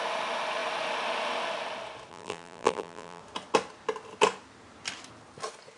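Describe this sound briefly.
Sharp scrapes, clicks and small clinks of a chisel working hard old glazing putty out of a glazed door's wooden mullion joints, with pieces of broken pane glass being handled.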